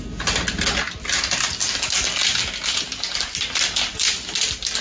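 Quick, irregular clicking and tapping from kitchen utensils and containers being handled while dry coating ingredients are mixed.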